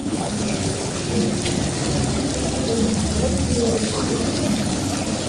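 Garden fountains splashing steadily, with faint voices of people in the background.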